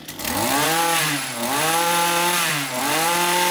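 Two-stroke Tanaka brush cutter engine with a 37 mm bore revved up from idle three times in quick succession. Each time the pitch climbs, holds briefly and dips, and it drops back toward idle at the end.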